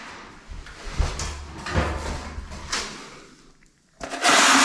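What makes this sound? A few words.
plastering blade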